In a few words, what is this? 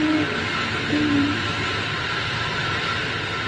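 humming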